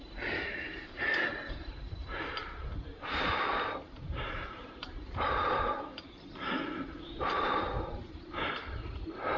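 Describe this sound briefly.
A cyclist breathing hard while pedalling.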